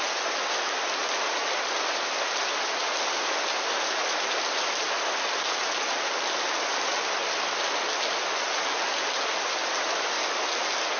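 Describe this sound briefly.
Heavy rain falling steadily, a dense even hiss of drops striking the ground.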